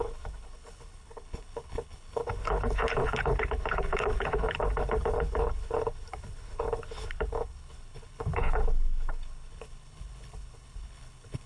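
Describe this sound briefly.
An angler in a kayak reels in and lands a bass.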